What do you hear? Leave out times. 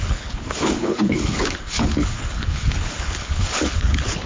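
Footsteps crunching along a forest trail, with irregular heavy breathing from someone walking under the load of a portaged canoe.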